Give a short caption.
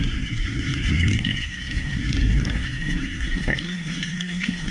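Underwater reef ambience heard through a camera's waterproof housing.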